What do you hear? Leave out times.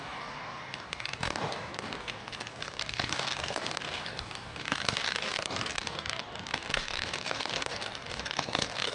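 Fireworks going off.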